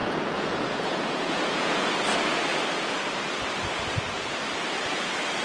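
Surf on an incoming tide breaking and washing up a sandy beach: a steady rushing. Wind buffets the microphone with low rumbles in the second half.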